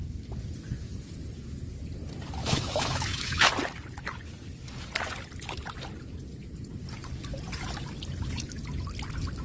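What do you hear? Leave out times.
Water splashing, sloshing and trickling as a chicken-wire fish trap is moved and lifted in shallow water, in irregular splashes.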